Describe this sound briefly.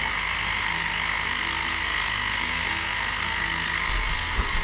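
Cheap battery-powered portable mini tyre compressor running steadily as it pumps up a motorcycle tyre, with its battery running down.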